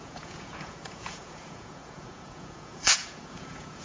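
A single shot from a Chiappa M1-9 9mm carbine about three seconds in: one sharp crack with a short ringing tail.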